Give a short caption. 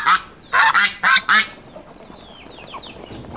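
Farmyard chickens.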